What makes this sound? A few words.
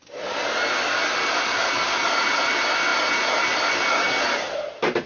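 hair dryer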